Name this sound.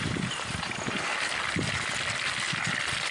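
frying fish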